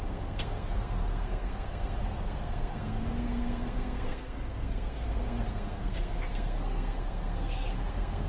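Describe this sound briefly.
City transit bus driving.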